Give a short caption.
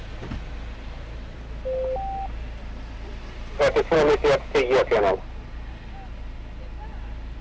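A loud, distorted voice in repeated bursts with no clear words.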